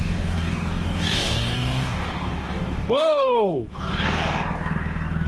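Honda ST1100 Pan European's V4 engine idling steadily in traffic. About three seconds in, a person's voice gives one loud exclamation that falls in pitch.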